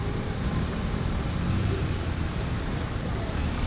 Ln., Beixin Rd., Tamsui Dist., New Taipei City - the corner of the road
In the corner of the road, Fried chicken shop, Traffic Sound
Binaural recordings